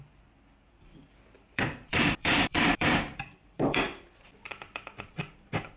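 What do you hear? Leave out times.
Bench chisel paring waste out of a notch in an ash board.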